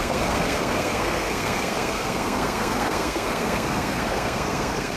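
Sea surf: waves breaking and washing in as a steady rush of noise.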